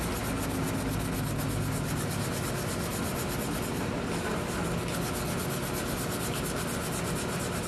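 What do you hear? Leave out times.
Wax crayon rubbing across paper, a faint, steady scratching as an area is coloured in with strokes in one direction.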